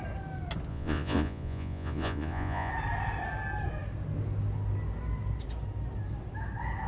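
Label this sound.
rooster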